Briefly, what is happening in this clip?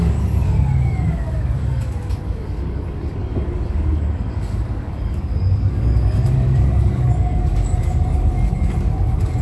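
Cabin sound of a 2016 New Flyer XDE60 articulated diesel-electric hybrid bus with BAE hybrid drive under way.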